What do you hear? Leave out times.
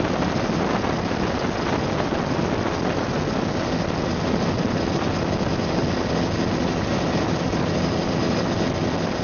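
Bell 206 JetRanger helicopter in flight, heard from inside its doors-off cabin: the single turbine engine and rotors make a steady, unbroken drone with a constant whine, mixed with rushing air.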